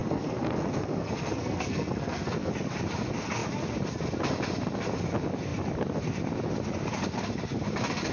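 Pakistan Railways passenger coach running along the track, heard from an open window: steady noise of steel wheels on the rails with irregular clicks.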